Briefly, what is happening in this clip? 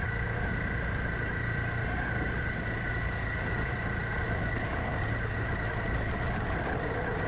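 Honda CRF trail motorcycle's engine running steadily at an even cruising speed on a rough dirt track, with wind noise on the microphone.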